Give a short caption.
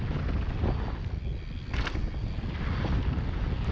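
Wind buffeting the camera microphone on a fast mountain bike descent, with tyres rolling over a loose dirt trail. Frequent sharp knocks and rattles come from the bike over bumps.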